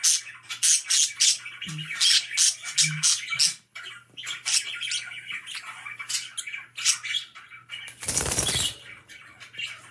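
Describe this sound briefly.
Budgerigars warbling and chattering steadily.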